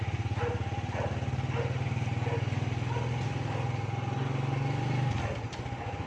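Motorcycle engine running steadily with an even low pulsing, dipping briefly about five and a half seconds in.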